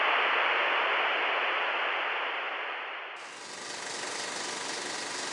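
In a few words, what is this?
motorcycle engine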